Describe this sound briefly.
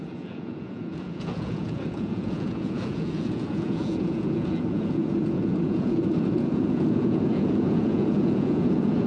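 Airliner cabin noise heard from a window seat during landing.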